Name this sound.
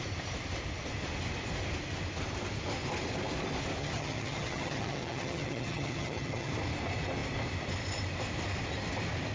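freight train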